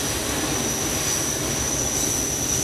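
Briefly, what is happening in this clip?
GE diesel locomotive heard from inside its cab, its engine working under load while climbing a grade, with a deep steady rumble.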